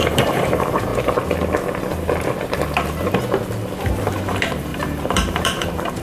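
Dark soy braising sauce bubbling steadily in an electric pressure cooker's inner pot as it reduces with the lid off. A wire strainer and a wooden spatula make a few light clicks and taps against the pot.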